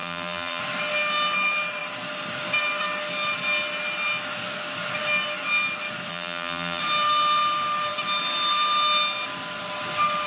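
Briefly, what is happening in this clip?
CNC router spindle running with a steady high whine as its bit carves a relief into a wooden panel, with a hiss of cutting. The whine and hiss swell and ease as the load of the cut changes.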